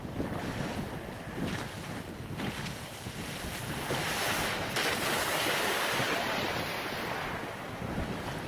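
Sea wave breaking onto the shore close by, with a sharp splash about five seconds in and a hiss of surf that swells and dies away by about eight seconds. Wind buffets the microphone throughout.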